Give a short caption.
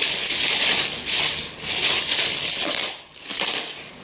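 Plastic bubble wrap and a plastic bag crinkling and rustling as they are pulled apart by hand.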